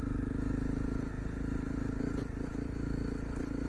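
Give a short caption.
Honda CRF250L's single-cylinder engine running steadily while the motorcycle is ridden, its note swelling and easing with the throttle, with a few brief knocks.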